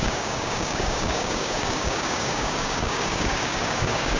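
Steady rush of running water from a mountain stream, with low irregular bumps of wind or handling on the microphone.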